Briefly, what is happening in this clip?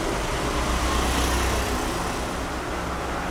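Motor scooter engine running and pulling away, over steady street traffic noise.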